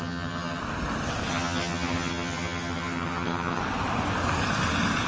Sound effects > Vehicles
Recording of a car near a roundabout in Hervanta, Tampere, Finland. Recorded with an iPhone 14
outside, automobile, vehicle, car